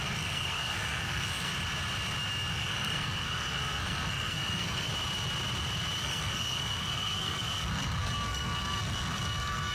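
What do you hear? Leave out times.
Two A-10 Thunderbolt II jets' General Electric TF34 turbofans running loud, with a steady high-pitched whine over a heavy rumble as the pair rolls along the runway.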